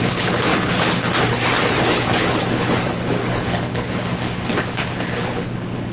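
Newspaper packing rustling and crinkling as it is unfolded by hand from around a plant cutting, with scattered small crackles that grow fainter toward the end.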